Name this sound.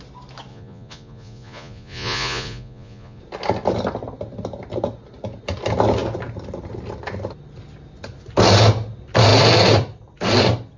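knife chopping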